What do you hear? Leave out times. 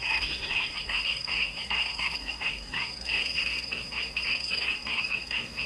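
Steady chorus of calling insects and frogs: a high continuous trill with a fast, even pulsing chirp beneath it.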